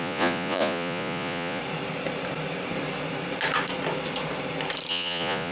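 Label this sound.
ratchet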